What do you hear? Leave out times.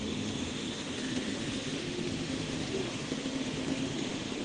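An N-scale model freight train rolling along the track, a steady crackly whir of small wheels and motors.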